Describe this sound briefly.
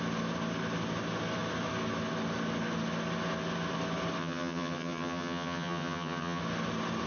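Small atta chakki flour mill running steadily while grinding grain: the grinder is belt-driven by an electric motor, making a constant machine hum with several steady tones over it.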